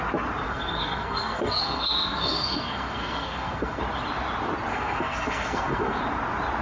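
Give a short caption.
Steady hiss of road traffic.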